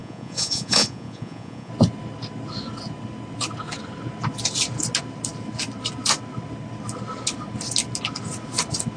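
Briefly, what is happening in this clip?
Sparse light clicks and plastic rustles of a trading card being handled and worked into a soft plastic sleeve.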